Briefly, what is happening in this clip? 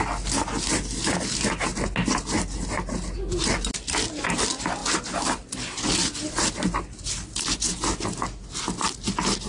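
Stone roller (batta) pounding and grinding garlic, green chillies and spices on a flat stone slab (sil), giving a fast, irregular run of hard knocks and crunching, scraping strokes.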